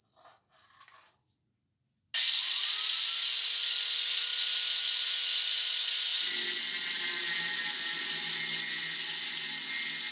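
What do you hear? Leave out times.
Insects trilling.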